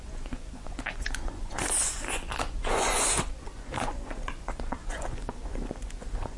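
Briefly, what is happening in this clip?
Crunching and chewing as a chocolate-coated frozen dessert is bitten, its hard chocolate shell cracking.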